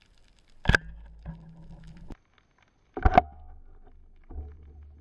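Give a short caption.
Underwater crackling background.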